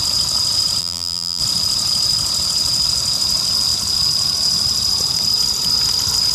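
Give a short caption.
Crickets chirring steadily at night, with a wood campfire of cedar branches crackling in a metal fire grill: a dozen or so sharp, isolated pops.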